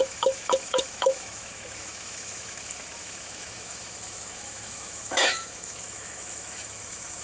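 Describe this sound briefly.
Wooden pestle pounding garlic and dried coriander in a wooden mortar.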